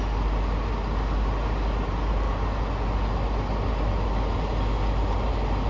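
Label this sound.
freight train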